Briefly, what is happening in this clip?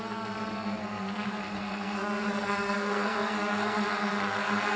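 Small multirotor drone's electric motors and propellers droning steadily, heard close up from the onboard camera.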